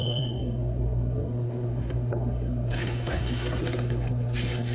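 Paper pages of a picture book being handled and turned, with rustling and crackling from about three seconds in, over a steady low hum. A brief high tone sounds right at the start.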